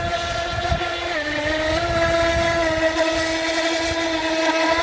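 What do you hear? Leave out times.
Feilun FT011 brushless RC speedboat running at speed.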